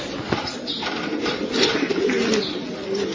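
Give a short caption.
Many domestic pigeons cooing at once, a dense overlapping chorus of low coos that never lets up, with short sharp clicks scattered through it.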